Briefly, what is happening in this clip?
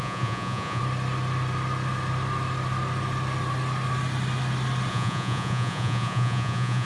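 Tractor engine running at a steady working speed while mowing with a front-mounted mower, heard from inside the cab: a low, even drone with a steady higher whine above it.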